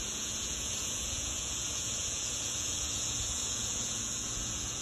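Steady outdoor background hiss, strongest high in pitch, over a faint low rumble.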